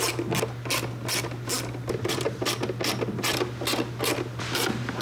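Socket ratchet clicking in quick irregular strokes, about two or three clicks a second, as Torx screws are loosened from a plastic engine airbox lid.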